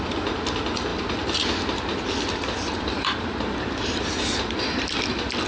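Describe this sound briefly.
Close-miked eating by hand: chewing with scattered sharp mouth and dish clicks over steady background noise.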